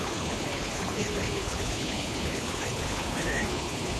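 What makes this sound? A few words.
waterfall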